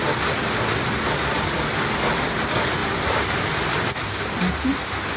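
Steady rain falling hard, an even rush of rain on a surface.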